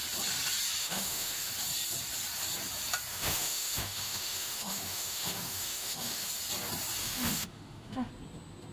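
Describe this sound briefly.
Fiber laser tube cutter cutting a galvanized steel square tube: a loud steady hiss of the assist gas jet at the cutting head, with occasional crackles.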